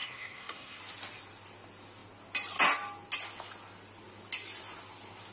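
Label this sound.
stirring spatula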